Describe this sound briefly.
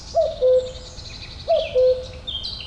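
Woodland birdsong.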